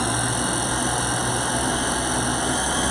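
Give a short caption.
Battery-powered Pampered Chef Flex+ power handle driving its food processor at the highest speed to chop cilantro: a steady motor whine.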